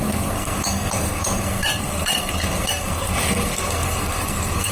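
Marinated chicken frying in hot oil with onions, a steady sizzle, while a metal spoon stirs it and clinks sharply against the pot several times.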